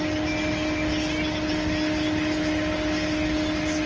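Steady machine hum with a constant low tone, running unchanged throughout. A few faint crinkles of a plastic snack wrapper being handled sound over it.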